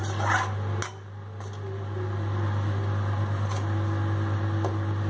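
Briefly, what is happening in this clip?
A metal ladle clinking and scraping against an aluminium wok while the dry fish is stirred, over a steady low hum.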